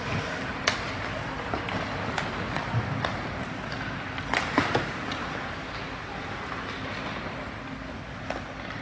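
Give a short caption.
Sounds of a youth team sports game: sharp knocks and impacts scattered over a steady background of activity.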